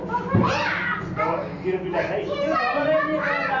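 Several voices talking over one another, some of them high and lively, like children's voices.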